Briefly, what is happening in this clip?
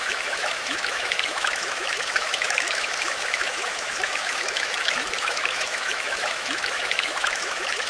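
Aquarium bubbling: a dense, steady stream of small bubbles popping and trickling, without pause.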